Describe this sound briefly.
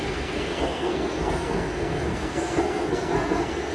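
Bangkok BTS Skytrain electric train at an elevated platform, pulling out.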